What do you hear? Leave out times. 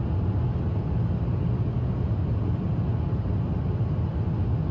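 Steady low rumble of airflow and jet engines inside the cabin of a Boeing 787-8 descending on approach with flaps extended, with a faint steady tone above it.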